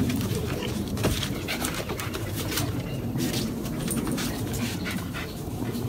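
Dogs moving about and panting on a wooden deck, with scattered clicks of paws and claws on the boards.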